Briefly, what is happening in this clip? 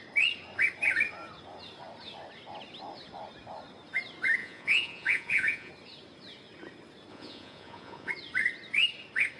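The last calls of a black-headed oriole.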